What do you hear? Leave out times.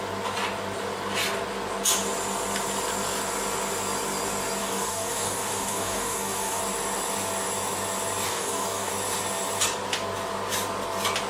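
Steady electric hum from a rolled-ice-cream cold-plate machine, with scattered short taps and scrapes of metal spatulas on the frozen steel pan as avocado ice cream is scored and scraped into rolls.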